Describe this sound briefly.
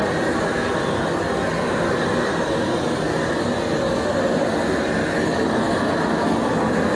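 A machine running steadily: a continuous noise with a low hum that stays at a constant level, unbroken by speech.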